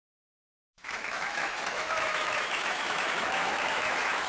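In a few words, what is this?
applause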